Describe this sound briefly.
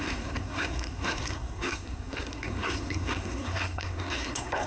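A person chewing a mouthful of crunchy food with the mouth closed, close to the microphone: a steady run of crisp crunches and softer wet chewing sounds.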